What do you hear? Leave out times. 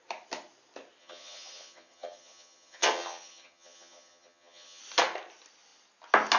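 A flathead screwdriver and hands working at PC hardware: scattered sharp clicks and knocks of metal against hard plastic.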